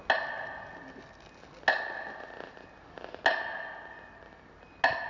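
Four slow, evenly spaced ringing strikes, about one every second and a half, each dying away before the next: a measured beat marking a minute of silence.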